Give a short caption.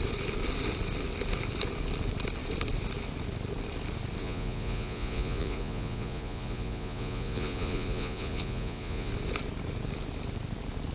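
Fine snow blowing over a camera lying in the snow, a hissing with light pattering and crackling on the microphone.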